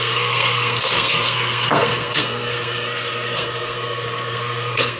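Home-built half-scale bowling pinsetter running its spotting table down to set pins: a motor hums steadily while the mechanism gives a few sharp clunks and clicks. The motor stops with a clunk about five seconds in.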